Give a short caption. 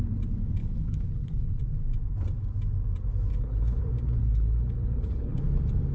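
Steady low rumble of a car's engine and tyres heard from inside the cabin while driving.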